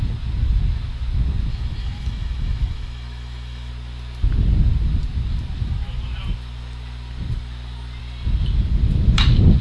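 Steady low hum with stretches of low, muffled rumble that come and go. Near the end comes a single sharp crack: a softball bat hitting the ball, a line drive that is caught at third base.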